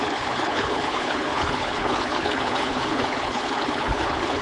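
Steady gush of water pouring from a tube well's outlet pipe into a concrete irrigation channel, driven by the well's electric motor pump.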